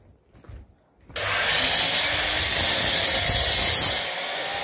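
A power tool working wood, a steady harsh noise that starts abruptly about one and a half seconds in, is loudest through the middle, then eases to a lower level near the end.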